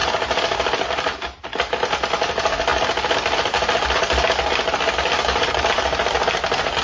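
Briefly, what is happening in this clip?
Sentro plastic knitting machine being hand-cranked: a rapid, steady plastic clatter of the needles and crank, with a recurring click that the owner puts down to a gear he thinks he damaged when scrubby yarn jammed the machine.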